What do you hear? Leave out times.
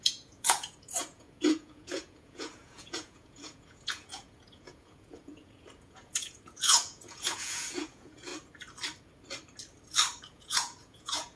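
Close-up eating sounds of a person eating noodle soup.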